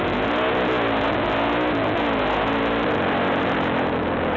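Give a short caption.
Off-road vehicle engine running hard, its pitch rising and falling repeatedly as the throttle is worked.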